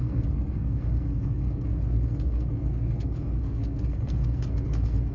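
Car driving along a highway heard from inside the cabin: a steady low engine and tyre rumble, with a few faint ticks over it.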